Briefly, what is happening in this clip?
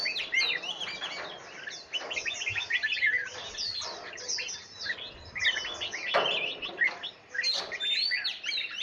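Many aviary birds chirping and singing at once, a dense chorus of quick, high calls overlapping without a break, swelling and dipping with a few brief lulls.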